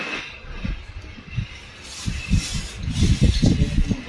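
Soft irregular thumps and light rustling from a hand pressing on a plastic-wrapped parcel; the thumps grow more frequent in the last two seconds.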